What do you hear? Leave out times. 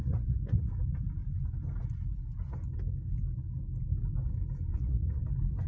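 Car interior noise while driving slowly over broken, potholed asphalt: a steady low rumble of tyres and engine, with scattered knocks and rattles as the suspension and body take the holes.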